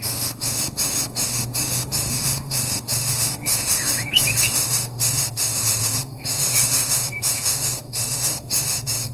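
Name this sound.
bird chicks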